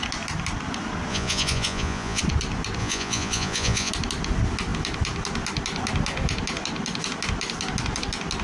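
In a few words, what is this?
buttonhole machine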